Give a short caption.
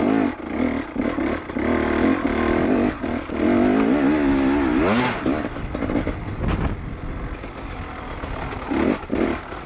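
KTM enduro motorcycle engine ridden over rough ground, its revs rising and falling again and again with constant throttle changes, with frequent knocks and rattles from the bumps.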